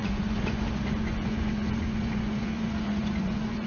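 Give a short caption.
Scania OmniCity diesel bus heard from inside the passenger saloon while under way.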